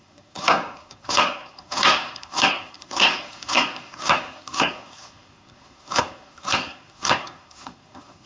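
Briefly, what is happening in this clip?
Kitchen knife slicing through raw sweet potato and striking a wooden cutting board.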